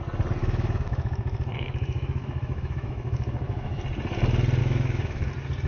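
Motorbike engine running steadily as it rides along, with a louder stretch for about a second, about four and a half seconds in.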